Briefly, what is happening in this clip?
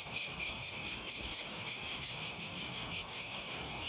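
Cicadas singing in chorus: a steady, high-pitched buzz that pulses rapidly and without a break.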